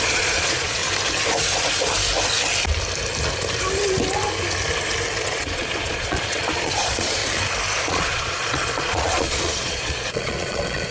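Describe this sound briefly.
Chicken wings frying in oil and spiced masala in a pot, sizzling steadily, while a spatula stirs and scrapes against the pan with small clicks.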